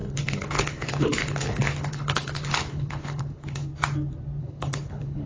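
Trading-card pack wrapper crinkling and crackling as it is worked open by hand, a quick run of crackles that thins out about halfway through.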